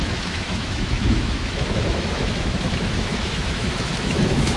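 Heavy rain pouring down, with thunder rumbling low beneath it in rolling swells.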